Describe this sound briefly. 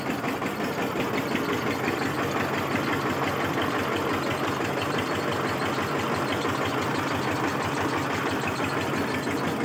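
Tractor's diesel engine running steadily, driving a mobile screw-type oil expeller that is pressing mustard seed.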